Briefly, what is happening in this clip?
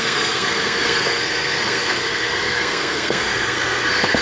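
Shop vac running steadily, its hose and nozzle sucking along a car's floor carpet, with scattered sharp clicks.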